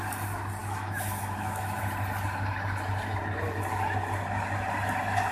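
Combine harvesters' diesel engines running steadily while cutting wheat: a constant low drone with a haze of machinery noise above it.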